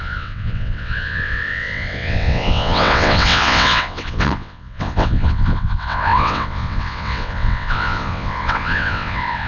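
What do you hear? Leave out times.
Brushless electric motor of a 1/10-scale RC trophy truck whining, its pitch rising and falling again and again with the throttle, with several long climbing runs to full speed.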